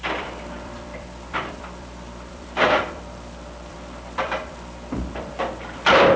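Metal clanks and knocks from the loading machinery of a warship's 8-inch gun turret, irregularly spaced, with a louder cluster of clanks about five and a half seconds in.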